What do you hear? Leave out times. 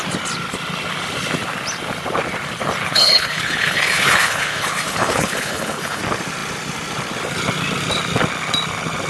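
Motorcycle engine running steadily while riding along a road, with road and wind noise from the ride.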